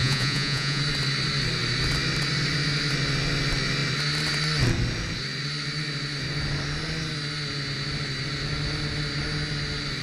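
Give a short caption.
Blade mQX micro quadcopter's electric motors and propellers whining steadily in flight, heard close up through the camera mounted on the quad. The pitch wavers slightly as the motors work against gusty wind.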